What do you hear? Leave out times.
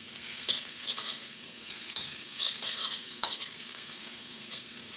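Chopped cabbage sizzling in a hot steel wok while a metal spoon stirs and tosses it, scraping and clicking against the pan.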